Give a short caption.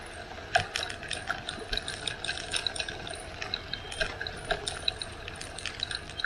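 Bicycle being ridden: a steady rolling rumble of the tyres with many short clicks and rattles from the bike's mechanism and bumps in the path.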